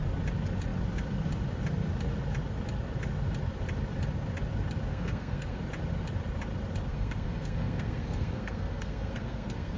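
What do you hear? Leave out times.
Car engine and tyre rumble heard from inside the cabin while driving at low speed on a city street, with a faint regular ticking.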